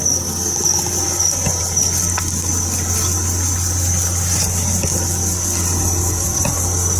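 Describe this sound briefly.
Insects chirping in a high, steady, finely pulsing trill.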